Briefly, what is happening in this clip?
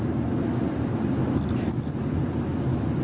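Car driving along: a steady rumble of engine and tyre noise.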